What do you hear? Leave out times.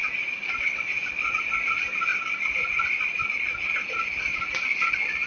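Chorus of calling insects: one steady, high-pitched trill.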